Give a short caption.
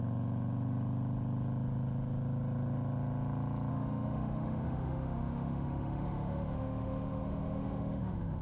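Harley-Davidson Road King's Twin Cam 88 V-twin running at low revs.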